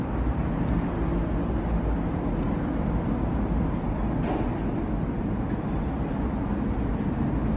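Steady road traffic noise from passing cars, with one brief click about four and a half seconds in.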